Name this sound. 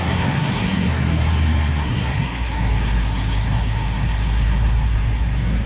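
engine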